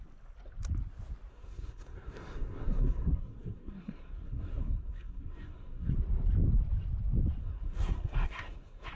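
Wind gusting over the microphone in low rumbling bursts, with choppy lake water around a small fishing boat.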